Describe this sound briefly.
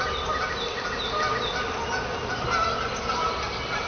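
Honeybees buzzing around an opened hive, many overlapping wavering drones, which the beekeeper reads as the bees getting agitated.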